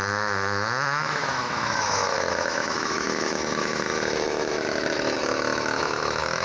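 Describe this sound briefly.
Chainsaw cutting through a large tree trunk in a felling cut behind the notch. The engine's pitch rises and falls over and over as the chain bites into the wood and frees up again.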